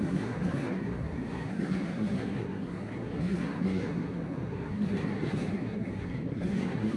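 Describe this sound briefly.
Container flat wagons of a long freight train rolling past close by: a steady, loud rumble of steel wheels on the rails, with repeated clatter as the wheelsets cross the rail joints.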